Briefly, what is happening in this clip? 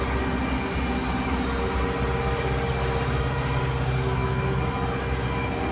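SAME Leopard 90 Turbo tractor's turbocharged diesel engine running steadily under load while pulling a subsoiling implement through the soil, heard from the driver's seat.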